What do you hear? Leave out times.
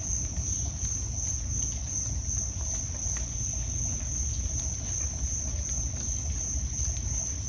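Insect chorus: a steady, high-pitched pulsing trill.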